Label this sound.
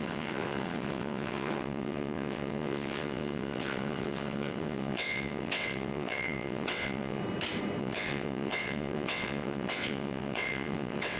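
hammer on anvil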